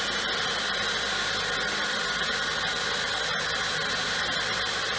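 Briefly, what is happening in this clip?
GE90 high-bypass turbofan spooling up during start.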